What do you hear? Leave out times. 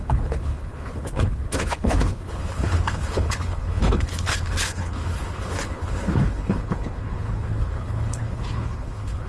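Honda Civic 1.6-litre four-cylinder engine idling, a steady low hum, with scattered short clicks and knocks over it.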